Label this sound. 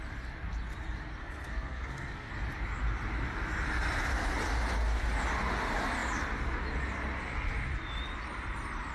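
car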